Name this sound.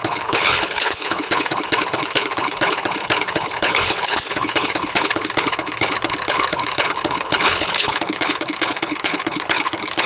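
hit-and-miss engine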